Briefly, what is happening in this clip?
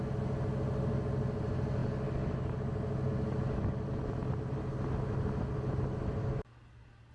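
Boat's engine running at a steady drone while under way, over the rushing noise of water and wind.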